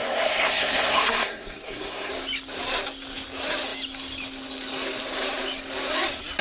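Brushless electric motor of a 1/8-scale Redcat RC rock crawler whining steadily as the truck crawls over creek-bed rocks, with a single sharp knock about six and a half seconds in.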